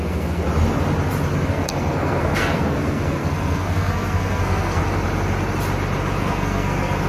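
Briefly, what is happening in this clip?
A houseboat's engine running with a steady low hum.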